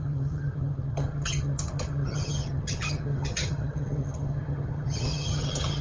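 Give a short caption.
Scattered small metallic clicks and brief scraping from a dedicated pick tool being worked inside a Cisa Astral cylinder lock, over a low steady hum.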